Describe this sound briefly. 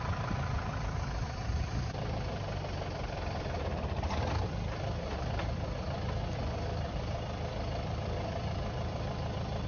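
Farm tractor's diesel engine running steadily while driving, heard from the driver's seat.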